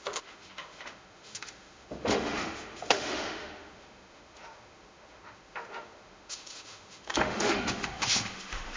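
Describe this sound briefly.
Hand tools clicking and clinking on a trailer wheel hub as it is taken apart. Two longer, louder stretches of metal scraping and knocking come later, as the wheel and its brake drum are worked off the axle spindle.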